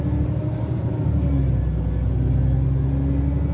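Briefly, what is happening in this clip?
Cabin noise inside an Otokar Kent C-12 diesel city bus on the move: a steady low engine rumble.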